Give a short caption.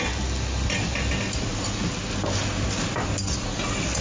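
Spatula stirring food in a stainless steel wok, with irregular scrapes and clicks against the pan over a steady sizzle as the tofu, tempeh and salted fish fry in a little sauce.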